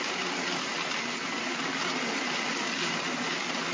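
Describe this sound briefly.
Electric mixer grinder switching on suddenly and running steadily at speed, its blades grinding raw minced mutton in a stainless steel jar.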